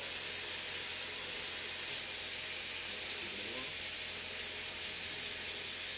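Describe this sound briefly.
Glassworking torch hissing steadily and loudly, a high-pitched even hiss, as its flame heats the glass of a picture tube (CRT).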